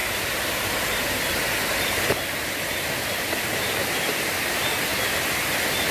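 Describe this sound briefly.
Steady rushing of river water pouring over a dam weir, an even noise with no change, and a faint, evenly repeated high chirp above it.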